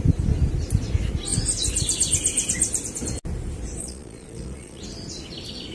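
Songbirds: a rapid high trill lasting about two seconds near the middle, then scattered short high chirps. Under the first part there is a low rumble.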